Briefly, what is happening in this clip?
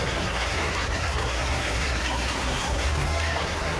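Steady wind rumble on the camera microphone, with a few brief louder noises over it.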